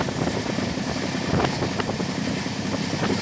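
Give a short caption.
Running noise of an LHB passenger coach at speed, heard at its open doorway: a steady rumble and rattle of wheels on the rails.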